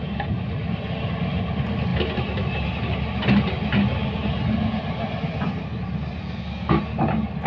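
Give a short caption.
Hyundai 210 crawler excavator working loose soil: its diesel engine runs steadily under load.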